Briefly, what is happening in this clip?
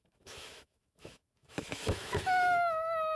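Handling noise as a small camera is picked up, moved and set down.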